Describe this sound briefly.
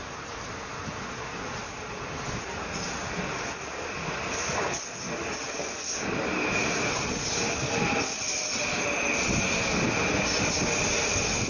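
Metro-North M8 electric multiple unit rolling into the station and slowing to a stop, with one long steady high-pitched squeal from the wheels and brakes that ends as the train halts.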